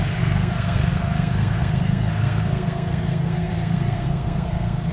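Steady low background rumble with a faint, thin, high steady whine over it; a single sharp click sounds just before the end.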